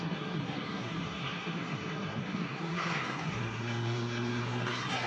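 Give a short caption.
Daihatsu Hijet van's engine idling at a raised fast idle while still cold, under a steady rush of traffic noise.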